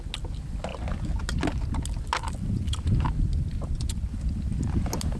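Wind buffeting the microphone in a steady low rumble, with scattered sharp clicks of cooked mussel shells being handled on a plate; the sharpest click comes about two seconds in.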